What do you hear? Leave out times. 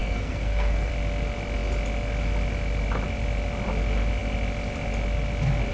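Steady electrical mains hum with several faint, thin steady tones above it. A few soft clicks stand out.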